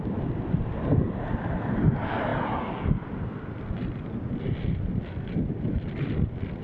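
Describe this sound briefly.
Wind buffeting the microphone of a bicycle-mounted action camera while riding, a loud continuous low rumble, with road traffic swelling past a few times.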